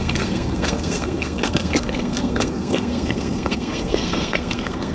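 Two people biting into and chewing fried chicken sandwiches, with a few short crunchy crackles over a steady low background hum.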